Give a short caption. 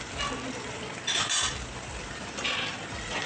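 Metal spatula and spoon stirring chicken curry in a clay pot.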